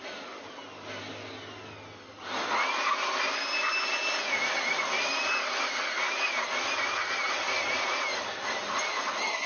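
A high-speed electric motor runs loud and steady, with a high whine that wavers up and down in pitch. A quieter hum comes first, and the full running sound sets in about two seconds in.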